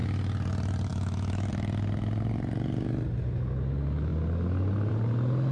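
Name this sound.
motorcycle engine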